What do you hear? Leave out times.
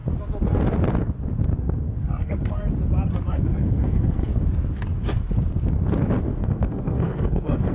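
Wind buffeting the microphone of a head-mounted camera on an open boat: a steady low rumble, with scattered small clicks and knocks from handling gear.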